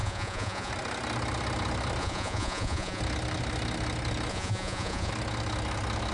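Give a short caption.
1998 Mack E7-300 11.9-litre inline-six turbodiesel idling steadily.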